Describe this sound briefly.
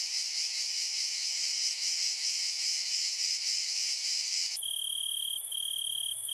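Insects chirping and buzzing.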